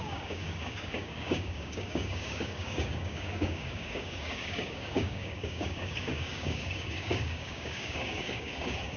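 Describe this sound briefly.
Empty iron-ore gondola wagons of a freight train rolling past close by: a steady low rumble of steel wheels on rail, with a constant irregular run of clicks and clanks from the wheels and running gear.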